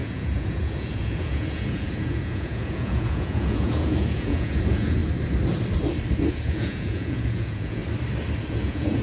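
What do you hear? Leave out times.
A freight train of empty ethanol tank cars passes close by, its steel wheels rumbling steadily on the rails, with occasional knocks and clacks from wheels and couplers.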